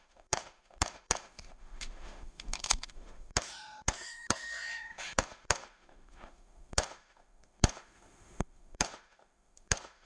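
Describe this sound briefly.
Pistol fired in quick pairs and strings of shots during a USPSA Production-division stage run, dozens of shots with short pauses between positions. Steel targets clang and ring when hit.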